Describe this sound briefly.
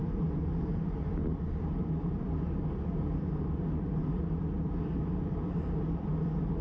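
Steady wind rush and tyre-on-road rumble picked up by a bicycle-mounted action camera riding at about 36 km/h.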